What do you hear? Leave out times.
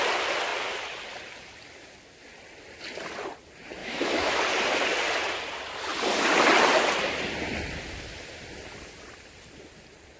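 Small, gentle waves washing up onto a sandy beach and drawing back.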